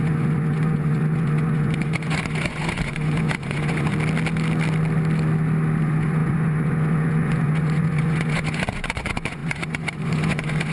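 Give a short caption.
Jet ski engine running at steady speed while towing a wakeboarder, under a constant rush of spray and churning wake water. The engine note dips briefly a few times.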